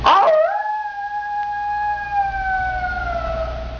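A single long howl that starts abruptly, loudest in its first half-second, then holds one pitch and sinks slowly lower, still sounding at the end. A steady low hum runs beneath it.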